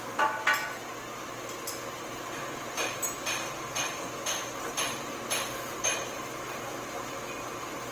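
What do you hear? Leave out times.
Metal lathe running steadily with a large cylindrical workpiece spinning in its chuck. Sharp metallic clinks sound over it.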